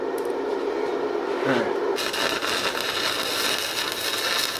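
Stick-welding arc from a small 120-volt Forney Easy Weld 100ST welder, struck about two seconds in and then burning with a steady crackling sizzle.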